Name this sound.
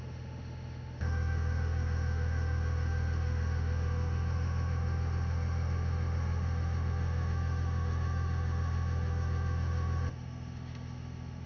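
truck engine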